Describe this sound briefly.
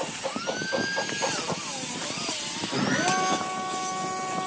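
Handheld angle grinder with a sanding disc sanding the wooden slats of a cradle panel: a motor whine that dips and rises in pitch.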